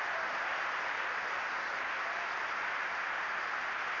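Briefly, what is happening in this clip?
Opera house audience applauding steadily, a sustained ovation at an even level.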